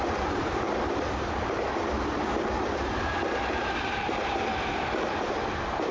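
Tokyu 3000 series electric commuter train passing close by, its wheels rumbling and clattering along the rails with a faint steady whine underneath.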